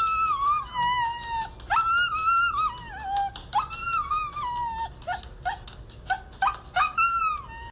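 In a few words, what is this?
dog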